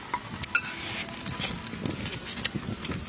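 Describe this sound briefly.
Close eating sounds: cooked snake torn apart by hand, dipped in sauce and chewed, with wet smacks, a few short slurps and many small sharp clicks.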